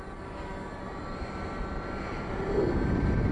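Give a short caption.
The twin ASP .52 two-stroke glow engines of a radio-controlled SPAD twin at full throttle.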